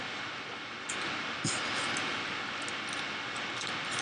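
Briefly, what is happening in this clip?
Steady hiss with faint rustling and light clicks from hands handling foil-wrapped fingertips and cotton balls.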